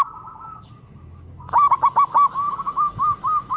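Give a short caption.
Zebra doves (perkutut) cooing.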